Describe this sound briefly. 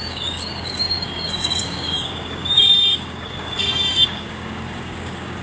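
JCB 30Plus mini excavator's diesel engine running steadily while it digs.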